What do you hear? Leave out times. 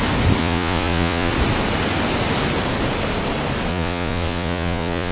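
Waterfall spilling from a dam.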